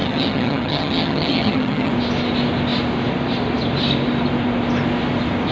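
Many small birds chirping at once in short, high calls scattered throughout, over a steady low hum.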